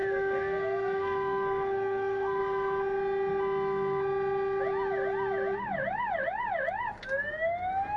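Fire engine siren sounding: a slow rising-and-falling wail over a steady held tone, switching about four and a half seconds in to a fast yelp of about three sweeps a second, then two short rising sweeps before it cuts off near the end.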